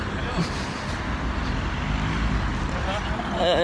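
Steady low rumble of engines and road traffic on a city street, with a faint engine hum in the middle; a man's voice starts near the end.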